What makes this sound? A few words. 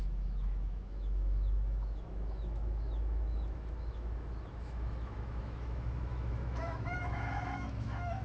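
rooster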